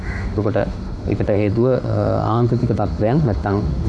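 A crow caws about two seconds in, over a man speaking.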